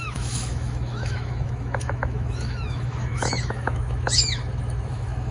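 Newborn kittens mewing: about five short, thin, high squeaks that bend up and down in pitch, with a few light clicks in the middle, over a steady low hum.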